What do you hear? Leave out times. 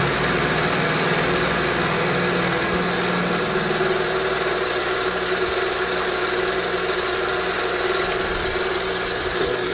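Milling machine running with an end mill cutting a trough in a metal cylinder: a steady motor hum under the noise of the cut.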